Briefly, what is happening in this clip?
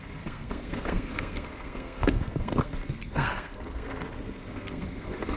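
Mountain bike rolling fast down a dirt-and-gravel singletrack: a steady rush of tyre and trail noise with frequent knocks and rattles from the bike over rough ground.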